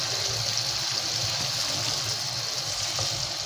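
Chicken, tomato and yogurt-masala gravy sizzling steadily in a frying pan as it is fried down (bhuna).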